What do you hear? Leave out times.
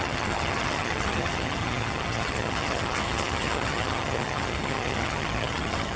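Steady rushing noise of water and waves, with a low wind rumble on the microphone.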